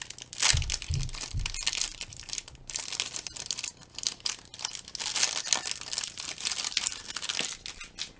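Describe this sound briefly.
Plastic wrapper of a 2014 Turkey Red trading-card pack crinkling and tearing as it is opened by hand, with a few soft thumps.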